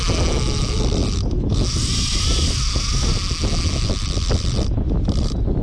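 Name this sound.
fishing reel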